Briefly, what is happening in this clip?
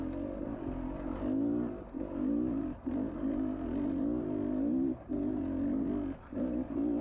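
Dirt bike engine under load on a rough uphill trail, its pitch rising and falling as the throttle is rolled on and off.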